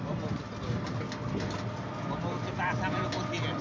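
A vehicle's engine running steadily under a low rumble of road noise, with short snatches of voices.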